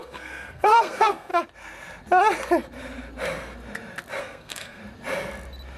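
A man's short, strained vocal gasps: one at the start, three quick ones about a second in and two more shortly after, each rising and falling in pitch. These are followed by softer heavy breaths, the effort sounds of holding up a catfish of over 40 kg.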